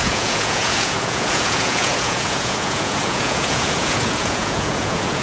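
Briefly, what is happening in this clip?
Steady rushing wind and water noise.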